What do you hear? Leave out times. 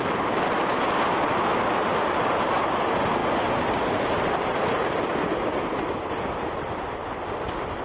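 A shipping container packed with 75 mm colour aerial shells burning and going off en masse.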